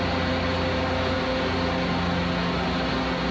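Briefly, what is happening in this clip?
A steady, even rush of noise with a low droning hum beneath it, unchanging and without any distinct events.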